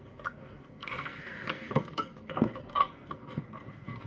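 Small metal parts of a variable-pitch propeller hub clicking and scraping as the pitch-control axle is worked down into the linkage by hand: a few sharp clicks, with a rubbing scrape from about a second in to near the end.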